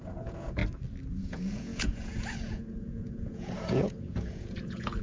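Boat's electric trolling motor humming steadily, its pitch sliding briefly as the speed changes, with a few sharp knocks over it.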